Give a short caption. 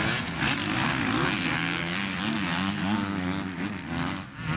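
Several motocross dirt bikes racing, their engines revving up and down as they ride the track, with the pitch rising and falling continuously.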